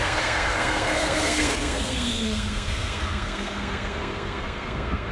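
Antonov An-124 Ruslan's four turbofan engines at takeoff thrust as it lifts off and passes, a loud steady jet noise. Its tones drop in pitch about two seconds in, and it turns duller as the aircraft climbs away.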